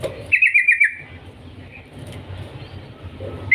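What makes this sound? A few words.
bulbul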